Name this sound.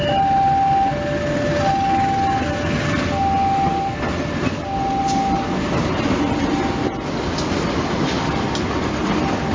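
level crossing alarm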